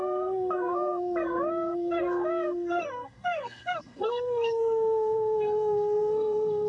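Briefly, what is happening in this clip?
Six-week-old German Shepherd puppies howling in wavering, high-pitched rising-and-falling cries over a person's long, low, steady howling note.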